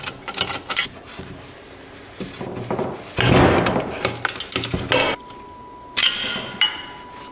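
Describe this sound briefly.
Metal parts of a Briggs & Stratton flathead small engine and steel hand tools clinking, tapping and clattering in several short bursts as the engine is taken apart, with quieter gaps between.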